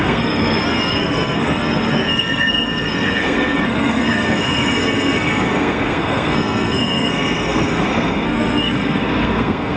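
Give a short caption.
Tohoku Shinkansen Yamabiko bullet train pulling into the platform and slowing to a stop: a steady rush of running noise.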